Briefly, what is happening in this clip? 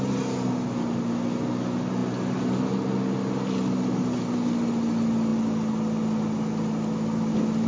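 Car engine running under road noise, heard from inside the car while driving.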